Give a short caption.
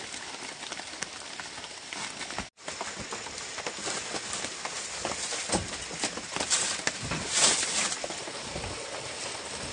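Dry palm-leaf thatch rustling and crackling as bundles of leaves are handled and laid on a bamboo roof frame, with scattered light taps.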